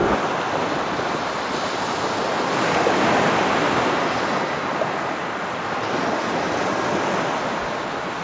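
Small sea waves breaking and washing over a shallow rocky shore: a steady surf hiss that swells about two and a half to three and a half seconds in, then slowly eases.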